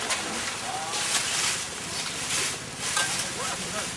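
A metal shovel scooping and scraping soil out of burlap sacks, in several hissy scraping spells, over steady wind noise on the microphone. A sharp knock about three seconds in is the loudest sound.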